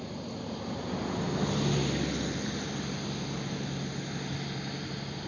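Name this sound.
jet engine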